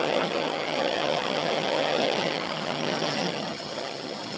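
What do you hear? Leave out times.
Steady rushing wind noise on the microphone of a camera mounted on a fast-moving bicycle, mixed with the rolling noise of the tyres on asphalt.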